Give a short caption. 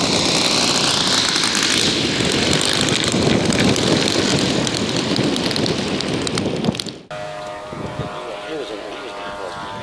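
Engine and propeller of a large radio-controlled scale Piper Cub model in flight, the note sweeping up and down in pitch as it flies past. It grows louder into a low pass before cutting off abruptly, leaving a quieter steady hum.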